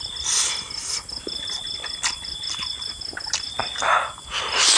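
Insects chirring steadily in a high, pulsing trill. Over it come close eating sounds from a man eating frog: short mouth clicks and smacks, and a loud breathy rush near the end.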